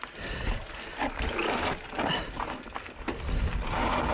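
Mountain bike riding down a rough trail: rattling and clicking from the bike, with several sharp knocks as it rolls over rocks, over a low rumble.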